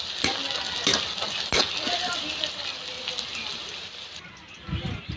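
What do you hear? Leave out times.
Sliced onions sizzling as they fry in hot oil in a metal kadai.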